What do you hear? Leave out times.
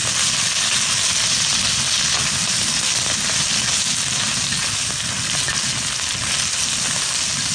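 Pork belly sizzling on a hot round griddle pan, a steady frying hiss.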